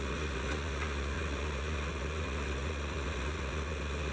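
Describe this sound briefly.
IHI IS-20S mini excavator's diesel engine running steadily while the boom, arm and bucket are worked. Its low note shifts a few times as the hydraulic load changes.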